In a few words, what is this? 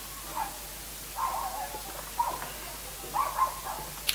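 animal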